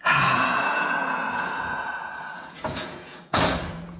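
A man's long, voiced sigh that fades away over about two and a half seconds, followed by two short knocks or rustles near the end.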